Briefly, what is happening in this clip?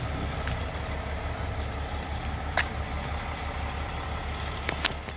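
Steady low rumble of heavy trucks running on the lot.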